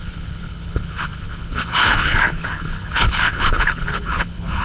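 Knit glove rubbing and brushing against the camera, heard as irregular scratchy handling noise, heaviest in the second half, over a low steady hum.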